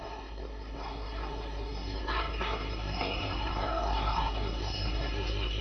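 A steady low hum runs under everything. From about two seconds in, several faint sustained horn-like tones come and go at shifting pitches, some sounding together.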